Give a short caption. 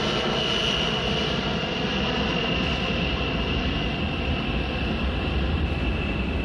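Boeing B-52 Stratofortress's eight jet engines in a low flyover. A steady high-pitched whine rides over a broad rumble, and the sound grows louder throughout.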